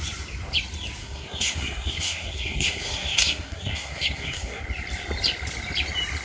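Birds chirping in short, quickly repeated falling calls over a steady low rumble.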